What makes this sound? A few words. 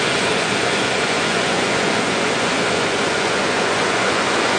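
air blower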